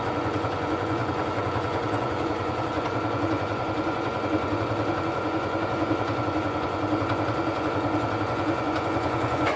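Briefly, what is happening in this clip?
Singer 3342 Fashion Mate sewing machine stitching a one-step buttonhole.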